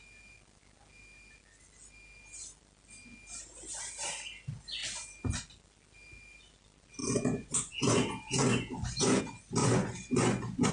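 Scissors cutting through cotton print fabric on a padded table: a few faint snips, then, a little over halfway in, a run of louder crunching cuts about two a second.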